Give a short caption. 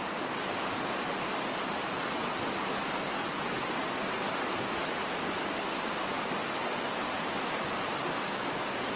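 Shallow rocky stream rushing over stones through a white-water riffle: a steady, even rush of water.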